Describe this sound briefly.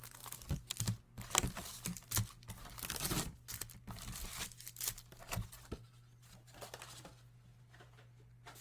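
Trading card hobby box being opened by hand: cardboard and wrapping tearing, foil packs crinkling, and knocks as packs are pulled out and set down, coming in irregular clusters. A steady low hum runs underneath.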